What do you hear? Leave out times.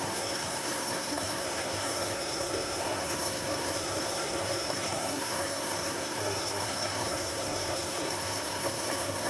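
Hotpoint HF8B593 washing machine running steadily in the cool-down phase of a 90°C cotton wash, with a low machine hum under a steady wash of noise.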